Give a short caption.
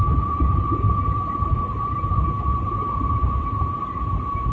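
Airliner cabin noise during the descent: a steady low rumble with a continuous high whine on top.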